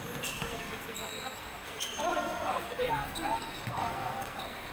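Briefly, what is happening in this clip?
A basketball bouncing on an indoor court floor during a game.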